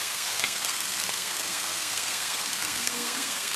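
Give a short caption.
Scissors snipping and a plastic courier mailer and its wrapping rustling and crinkling as a parcel is cut open and unpacked by hand, as scattered small clicks and crackles over a steady rain-like hiss.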